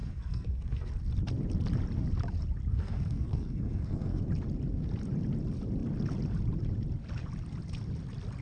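Wind buffeting the microphone of a kayak-mounted camera, with the splash and drip of double-bladed paddle strokes and water washing along the kayak's hull.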